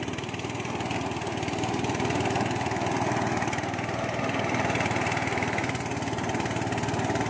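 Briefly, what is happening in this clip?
An engine running steadily.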